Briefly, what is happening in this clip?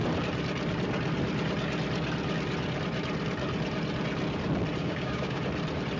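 The Il-14T's left Shvetsov ASh-82T 14-cylinder radial piston engine running steadily at an even speed, with no change in pitch or level.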